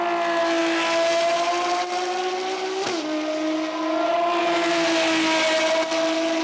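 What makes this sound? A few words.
race car engine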